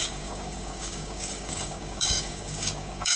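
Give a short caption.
Metal cutlery tossing a chopped vegetable salad in a ceramic bowl: irregular clinks and scrapes of metal against the bowl, a few sharper than the rest, over a faint steady hum.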